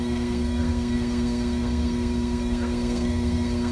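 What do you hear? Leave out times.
Steady low electrical mains-type hum.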